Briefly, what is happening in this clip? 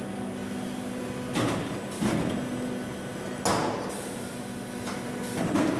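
Automatic wood shavings baler with form, fill & seal bagger running: a steady machine hum with several tones, broken by a handful of loud clunks and knocks from its mechanism.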